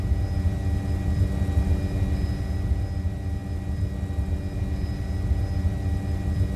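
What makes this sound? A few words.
motor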